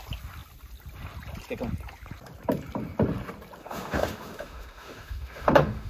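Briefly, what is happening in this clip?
Canoe on the water.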